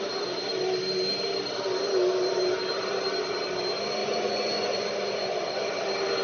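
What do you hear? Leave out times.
Vacuum cleaner running steadily: a constant whining hum with a thin high tone above it.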